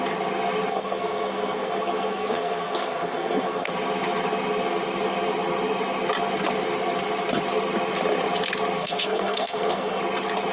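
Light clicks and taps of cooking chopsticks and dishes being handled beside a gas stove, with one sharp knock about seven and a half seconds in and a quick run of clicks near the end, over a steady low hum.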